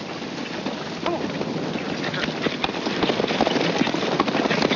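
Hoofbeats of several horses galloping together on hard ground, a dense clatter of overlapping strikes that grows louder toward the end.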